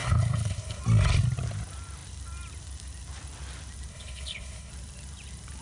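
Male lion sneezing: a shorter nasal blast, then about a second later a second, much louder one.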